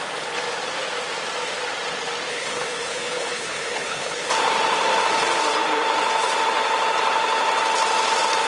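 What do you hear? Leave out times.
Fire engine running steadily at the scene, a constant engine and pump noise.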